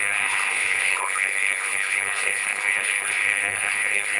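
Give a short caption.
Racing outboard engine of a C-class runabout race boat running at high revs, heard from the cockpit along with wind and water rush.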